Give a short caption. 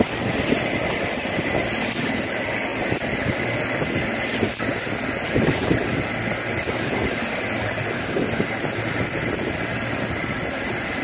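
Steady wind buffeting the microphone over choppy lake water sloshing around a small boat under way.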